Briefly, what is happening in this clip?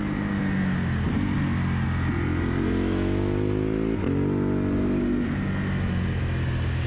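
Ducati Hypermotard 950 SP's 937 cc L-twin running through an aftermarket Dekat exhaust, heard from the rider's seat while riding. The engine note climbs under acceleration and drops back off the throttle, over and over.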